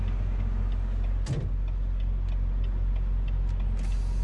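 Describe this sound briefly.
Semi-truck diesel engine running steadily, heard from inside the cab.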